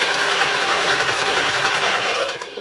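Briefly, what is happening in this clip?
Janome HD9 sewing machine, freshly cleaned and re-oiled, stitching a test row through folded vinyl at a steady fast speed.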